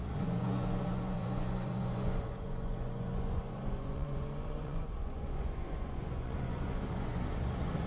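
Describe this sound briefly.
Yamaha Tracer 900 GT's three-cylinder engine through an aftermarket Roads Italia Thunder Carbon exhaust, accelerating hard: the pitch climbs and drops back with each of several gear changes.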